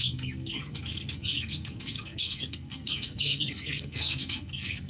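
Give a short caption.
Budgerigars chattering: a dense run of quick, high chirps that goes on throughout, over a low steady rumble.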